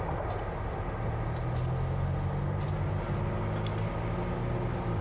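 Diesel locomotive engine running with a steady low drone that grows a little louder about a second in. A few faint sharp ticks sound over it.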